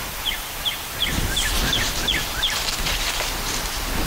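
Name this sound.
bird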